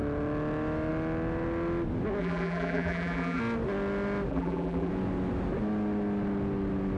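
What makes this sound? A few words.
motorcycle engine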